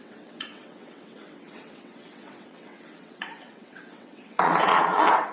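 A small vessel knocking lightly against a cooking pot twice as coconut milk is poured into simmering sambar, then a sudden loud noise lasting about a second near the end that stops abruptly.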